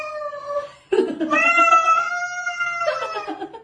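A cat yowling in long, drawn-out calls, the angry warning of a cat squaring off with another cat that is swatting at it. One yowl ends about a second in; a second, longer one starts with a rough growl and fades out near the end.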